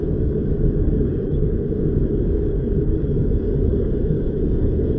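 Steady low wind rumble on the microphone of a camera carried on a moving bicycle.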